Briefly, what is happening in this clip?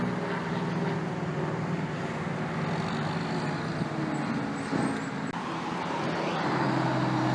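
Diesel truck engines and road traffic: a dump truck's engine drones steadily as it pulls away with cars passing.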